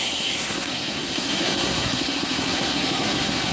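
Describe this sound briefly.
Sawmill band saw running steadily while mahogany boards are fed through it, the blade cutting wood, with the high cutting noise coming and going between passes.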